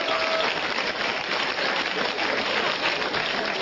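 Studio audience applauding steadily, a dense patter of many hands clapping.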